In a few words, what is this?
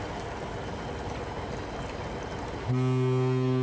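ship horn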